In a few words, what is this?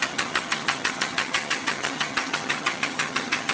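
bag machine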